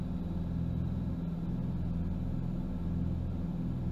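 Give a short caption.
Cessna 421 twin piston engines and propellers heard inside the cabin, a steady low drone with a slow, regular throb, during the final approach and landing.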